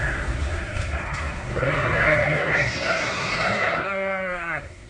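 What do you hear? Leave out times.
A barnful of Dorset sheep, ewes and lambs, bleating: many wavering calls overlapping one after another with hardly a pause.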